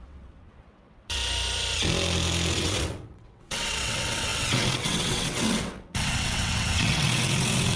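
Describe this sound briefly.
Cordless drill driving screws into 6-inch black steel stove pipe.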